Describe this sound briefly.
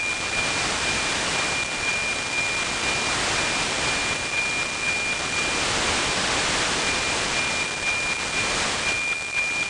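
NOAA 19 weather satellite's APT downlink on 137.1 MHz, demodulated by a software-defined radio: loud steady static hiss with the thin, high APT subcarrier whistle running faintly through it and breaking up now and then. The signal is weak, from a low pass of about 15 to 17 degrees elevation, so the white noise nearly swamps it.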